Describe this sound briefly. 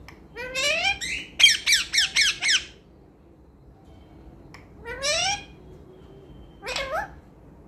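Rose-ringed parakeet giving short, shrill squawks and chirps in irregular bursts.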